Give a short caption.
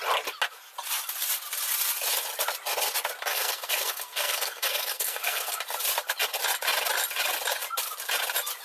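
A knife saws through a crusty baguette on a wooden chopping board, a dense crunching scrape with many small clicks.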